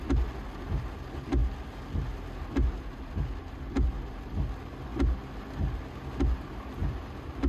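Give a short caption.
Windshield wipers sweeping continuously, heard from inside the car.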